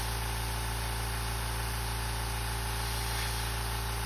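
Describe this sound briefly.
Airbrush air hissing softly in short spells.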